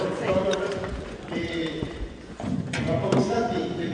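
People talking off-microphone in a large hall, with high-heeled shoes clicking on the stage floor as someone walks.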